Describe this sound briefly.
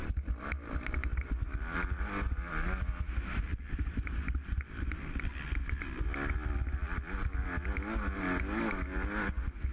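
Motocross bike engine heard from on board, its revs rising and falling again and again as it is ridden hard around the dirt track, with heavy wind rumble on the microphone.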